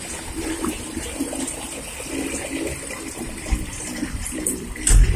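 Water pouring from a 5-gallon bucket into a smaller 9-quart bucket, a faint steady splashing. A single short, loud thump comes about five seconds in.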